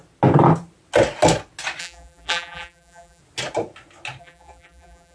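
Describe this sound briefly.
Irregular clicks, knocks and rustles of hands changing the thread on an embroidery machine: a plastic thread cone set on the spool pin and the thread drawn through the guides.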